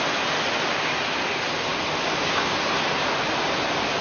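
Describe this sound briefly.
PET bottle washing line running: a steady, even rushing noise of the plant's machinery at work.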